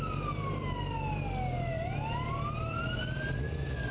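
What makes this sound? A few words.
siren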